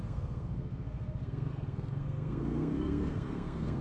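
Motorcycle engine running while riding slowly in traffic, with a brief rise and fall in revs about two and a half seconds in.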